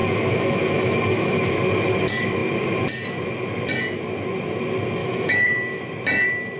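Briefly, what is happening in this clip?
Hammer striking a steel hole punch to drift a hole through a bicycle kickstand bar on an anvil.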